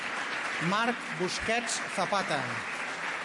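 Audience and officials applauding steadily, with short spoken phrases heard over the clapping.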